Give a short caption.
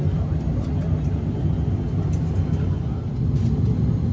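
Steady low rumble of an ATR 72-600's passenger cabin.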